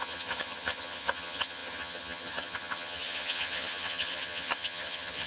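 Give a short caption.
Batter-coated pork pieces deep-frying in hot oil in a wok: a dense, steady sizzle and crackle.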